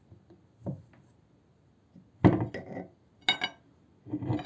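Hand-cranked metal meat grinder being taken apart: its metal parts scrape and clatter, with one sharp ringing clink about three and a half seconds in and a longer scraping rattle near the end.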